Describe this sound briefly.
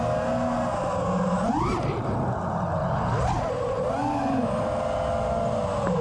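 A 5-inch FPV quadcopter's motors and propellers (RCinPower Smoox 2306.5 2580kv motors, Gemfan 5.1-inch props) whining in flight. The pitch rises and falls with throttle.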